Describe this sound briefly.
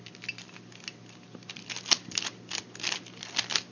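Dayan Zhanchi 3x3 speed cube being turned fast by hand: quick runs of plastic clicking and clacking from the layer turns, broken by short pauses between runs.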